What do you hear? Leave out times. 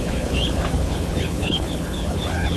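Outdoor country ambience: small birds chirping over and over in short calls.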